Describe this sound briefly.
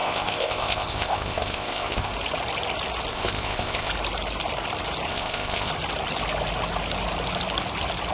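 Backyard water fountain running, water trickling and splashing steadily.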